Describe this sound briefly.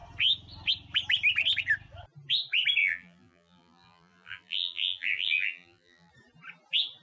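Red-whiskered bulbul singing: quick runs of short, bright whistled notes grouped into repeated phrases, with short pauses between phrases.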